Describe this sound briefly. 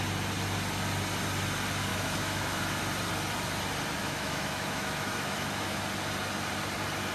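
Cube ice machine running, its refrigeration compressor giving a steady mechanical hum with a low drone and an even hiss over it.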